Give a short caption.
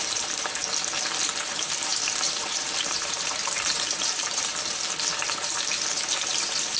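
Slices of boiled breadfruit deep-frying in hot oil: a steady sizzle with fine, constant crackling, the frying carried on until the chips are well done.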